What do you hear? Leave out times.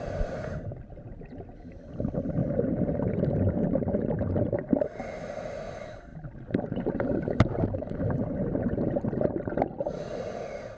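Scuba diver breathing through a regulator underwater: a short hiss on each inhale.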